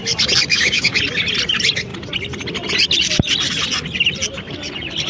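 A crowd of caged budgerigars chattering and chirping continuously, with a single sharp click about three and a half seconds in.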